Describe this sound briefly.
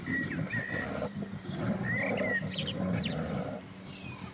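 Deep animal growls and roars, repeated in rough bursts.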